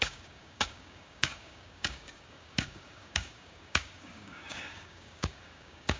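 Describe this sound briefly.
Hatchet chopping into a fir log.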